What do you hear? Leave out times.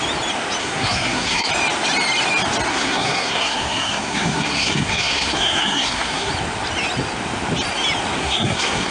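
Surf washing and breaking, with wind rumbling on the microphone.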